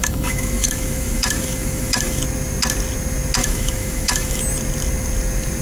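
IBM Microdrive, a 1 GB miniature hard disk in the Kodak DCS Pro SLR/c's CompactFlash slot, spinning with a thin high whine and clicking at an even pace, seven clicks about 0.7 s apart, the first two faint, the last a little after four seconds in.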